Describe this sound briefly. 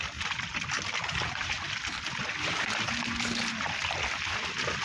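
Walking through wet pasture grass: a steady crackling rustle and swish of grass and damp ground underfoot.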